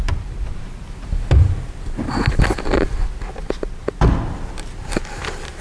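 Footsteps, rustling cloth and scattered knocks as a person walks across a wooden floor and sits down in a wooden chair, with the loudest knocks about two and a half seconds in.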